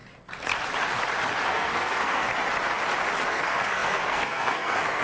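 Studio audience applauding, starting about half a second in and then going on steadily.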